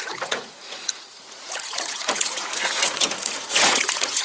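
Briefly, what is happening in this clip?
Water splashing and dripping as a landing net and a wire keepnet holding freshly caught bream are handled at the side of a boat.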